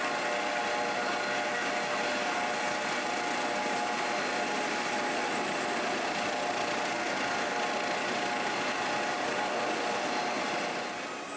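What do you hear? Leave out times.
Airbus Helicopters EC155 B1 running on the helipad with its rotor turning.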